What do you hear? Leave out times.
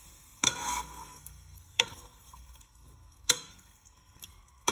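A metal ladle scraping and knocking against a stainless steel pot while stirring tofu, kimchi and onion frying in oil, over a low sizzle.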